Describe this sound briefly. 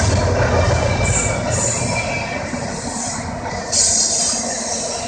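Double-stack intermodal container train rolling past on steel wheels.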